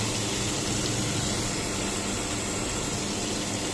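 Taro pieces and ground spice paste sizzling steadily in hot oil in a non-stick pan, with a low steady hum underneath.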